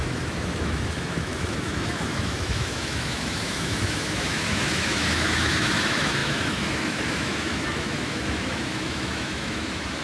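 Steady hiss of traffic on a wet road in the rain, swelling as a vehicle passes about halfway through. About a second before the end, a steady low droning hum with several tones starts abruptly.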